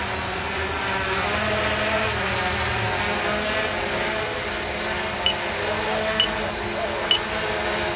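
Yuneec Typhoon H hexacopter hovering, its six rotors giving a steady buzz. From about five and a half seconds in, short high beeps sound about once a second over it.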